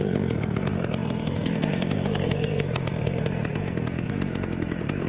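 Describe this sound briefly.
Small two-stroke chainsaw-type engine used as a rat smoker, pumping its exhaust smoke down a rat hole.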